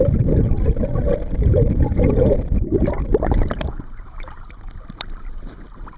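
Muffled, rushing rumble of creek current heard through a microphone held underwater, with splashing knocks about two and a half seconds in. About three and a half seconds in it drops to the quieter, even sound of flowing creek water above the surface.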